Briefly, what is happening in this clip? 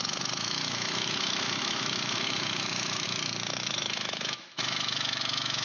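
Pneumatic air ratchet running hard with a rapid, buzzing hammer, loosening a rear suspension bolt.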